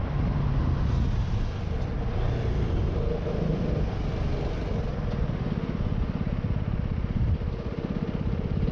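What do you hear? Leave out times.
Motorbike engine under wind noise while riding.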